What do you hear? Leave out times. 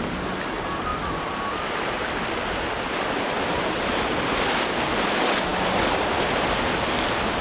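Surf and breaking wave wash with wind buffeting the microphone, over the steady drone of a MasterCraft wake boat's inboard engine.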